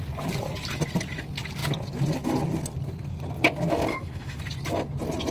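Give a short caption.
Dishes being washed in a stainless steel kitchen sink: water splashing with irregular knocks and clatter of dishes, over a steady low hum.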